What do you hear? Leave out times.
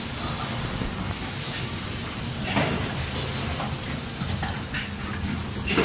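Automatic hose clamp assembly machines running: a steady hiss over a low mechanical hum, broken by three short, sharp bursts.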